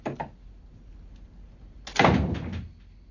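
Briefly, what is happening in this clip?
A few short clicks and knocks of steps and the door handle.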